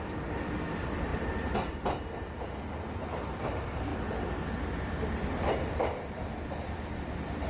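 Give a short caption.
JR West KiHa 189 series diesel multiple unit rolling slowly past: its diesel engines running with a steady low rumble while the wheels clack irregularly over rail joints and points.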